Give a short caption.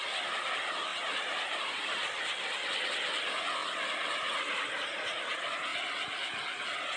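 Propane shrink-wrap heat gun running with a steady, loud roaring hiss as it heats the plastic wrap.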